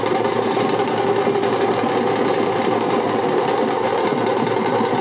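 Drums slung from shoulder straps played in a fast, continuous roll, a dense rattle of strokes with no breaks.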